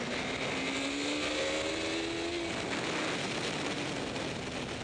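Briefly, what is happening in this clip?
Honda CBR954RR's inline-four engine under hard acceleration on track.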